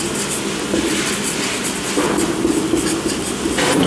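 Marker pen writing on a whiteboard: faint, uneven strokes of the felt tip across the board.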